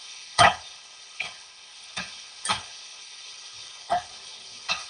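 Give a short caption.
Kitchen knife chopping tomato on a granite cutting board: irregular sharp taps of the steel blade on the stone, a few of them loud, over a faint steady hiss.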